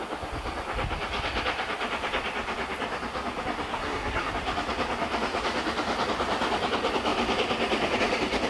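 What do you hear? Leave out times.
SR Schools Class three-cylinder 4-4-0 steam locomotive No. 30925 'Cheltenham' approaches under steam.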